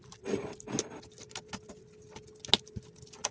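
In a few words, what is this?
slime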